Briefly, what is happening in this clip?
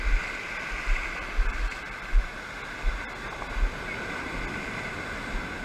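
Surf washing steadily over the beach.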